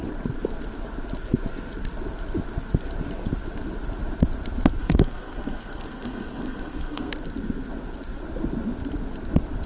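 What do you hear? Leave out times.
Muffled underwater sound picked up by a camera submerged in the sea: a low, steady water rumble with a faint hum. About ten sharp clicks and knocks break through it, several in quick pairs.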